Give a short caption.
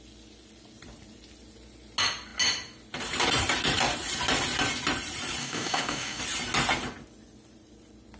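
Metal tongs clicking and scraping against a skillet as whole shrimp are turned and butter is stirred into the sauce, which sizzles underneath.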